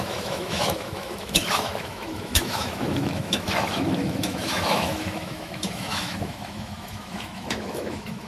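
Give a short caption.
Chicken curry sizzling in a kadai as a metal spatula stirs it, scraping and clinking against the pan in short, irregular strokes.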